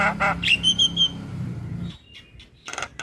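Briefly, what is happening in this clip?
Javan myna (jalak kebo) singing at length: fast runs of sharp repeated chattering notes, gliding whistles and harsh calls.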